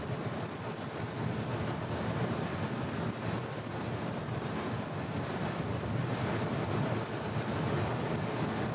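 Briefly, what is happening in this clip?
Steady wind on the microphone over the wash of sea water, heard from the deck of a moving ferry.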